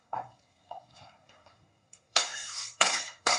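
Metal utensil knocking and scraping against a stainless steel kadai as dal is poured out of it into a steel bowl. A few light clinks come first, then three louder scrapes about half a second apart in the last second and a half.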